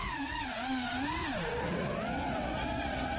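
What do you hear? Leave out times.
FPV freestyle quadcopter's brushless motors and propellers whining, the pitch rising and falling constantly with the throttle as it flies, heard from the onboard camera.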